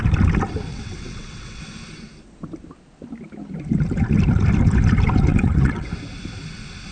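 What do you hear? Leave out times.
Scuba diver breathing underwater.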